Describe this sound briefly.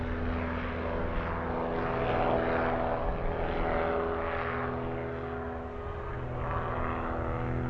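Cessna O-2A Skymaster's push-pull twin piston engines and propellers passing low and climbing away.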